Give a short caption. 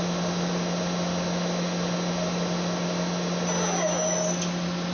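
Kuraki KBT-11WA horizontal boring mill running with a steady machine hum while its spindle speed is changed from the control.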